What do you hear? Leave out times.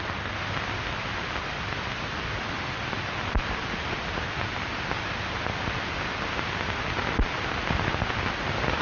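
Steady hiss of an old newsreel's optical film soundtrack with no program sound on it, broken by a few sharp clicks.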